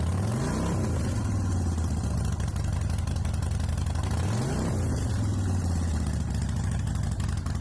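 Yamaha XJR1300's air-cooled inline-four engine idling, revved up and back down twice, about half a second in and again about four seconds in.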